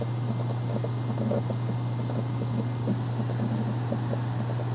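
Low steady hum with faint room tone, no distinct events.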